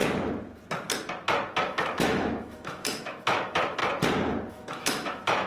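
Rapid series of sharp knocks, about three a second, from a chiropractic table knocking under repeated hand thrusts to the sacrum and low back.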